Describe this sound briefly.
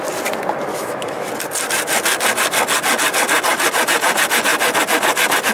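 Gardenic folding pruning saw with large teeth cutting through a dead branch in quick, even back-and-forth strokes.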